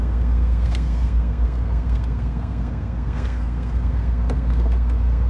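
A few scattered clicks and rustles of plastic packaging being handled by someone struggling to open it, over a steady low rumble.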